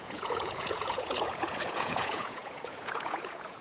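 Fast, shallow river current burbling and splashing around a wading angler's legs, a busy, uneven run of small splashes.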